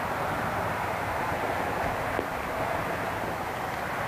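Steady outdoor rushing background noise, with a single sharp click a little past halfway.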